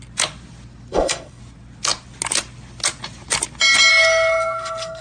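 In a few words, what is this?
slime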